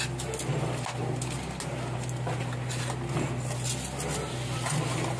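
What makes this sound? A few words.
plant handling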